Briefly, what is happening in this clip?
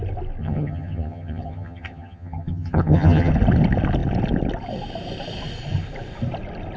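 Scuba diver breathing through a regulator underwater, heard through the camera housing.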